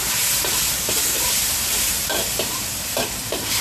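Metal ladle scraping and clanking against a steel wok while egg and noodles are stir-fried over a gas flame, with a steady sizzle underneath. The clanks come irregularly, about twice a second.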